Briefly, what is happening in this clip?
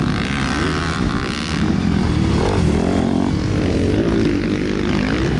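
Dirt bike engine running on a motocross track, its pitch rising and falling as the rider works the throttle.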